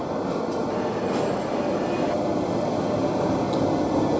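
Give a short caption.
Couchette and double-deck sleeping cars of a departing City Night Line train rolling past, a steady rumble that grows a little louder as the train gathers speed.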